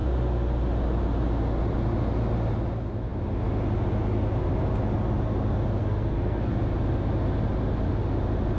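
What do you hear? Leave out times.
Steady engine drone of the Super Petrel 100's Rotax 912 with airflow noise, heard inside the cockpit on the landing approach.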